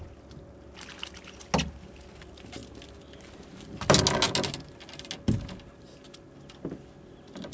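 A fish being netted beside a small fibreglass boat: a few sharp knocks of gear and the landing net against the hull, and a longer splashy burst about three and a half seconds in as the net goes into the water.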